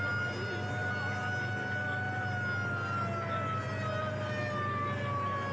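Coaster bus horn (hooter) held in one long continuous blast, its pitch sliding slowly down through the second half, over a steady engine drone.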